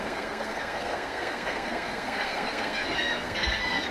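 Birds calling: a run of short, repeated calls starts about halfway through and grows louder, over a steady background hiss.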